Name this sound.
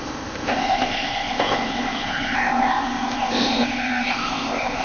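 electric motor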